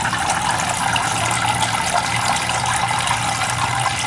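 Small water fountain running: a steady trickle of water over a low pump hum. It cuts off suddenly near the end.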